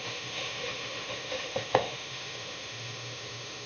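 Onion-tomato masala frying in oil in a metal pot after its water has cooked off, with a steady sizzle as a spatula stirs it. Two quick knocks about two seconds in, the second one loud.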